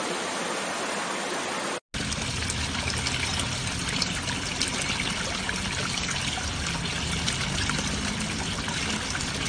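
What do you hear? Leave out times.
Waterfall water rushing steadily, with two abrupt changes in loudness and character where the recording cuts between falls. The last and loudest stretch, after a brief dropout, has more deep rumble and fine splashing.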